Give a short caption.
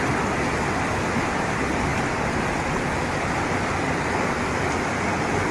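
Floodwater rushing down a street, a loud, steady rush of water.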